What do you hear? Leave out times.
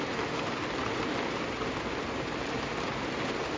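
Heavy rain falling steadily on plants and surfaces: a dense, even hiss with faint scattered drop ticks.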